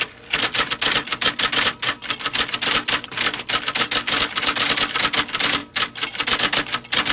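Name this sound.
typewriter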